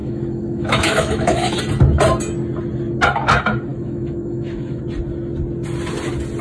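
A few sharp knocks and clatters of things being handled on a kitchen counter, the strongest a dull thump in the middle, over a steady low hum. A steady hiss comes in near the end.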